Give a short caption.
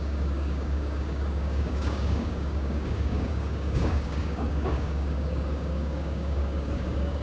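Interior of a moving city bus: a steady low rumble of the running bus and its tyres on the road.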